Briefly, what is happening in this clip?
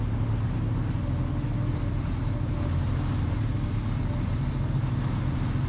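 Twin Yamaha 150 outboard motors running steadily at slow trolling speed, a low even drone, with the rush of water from the wake.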